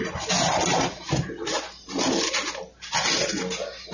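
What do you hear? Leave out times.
Metal fork mashing soaked burnt bread in a small metal saucepan, with irregular clinks and scrapes of the tines against the pan's bottom and sides.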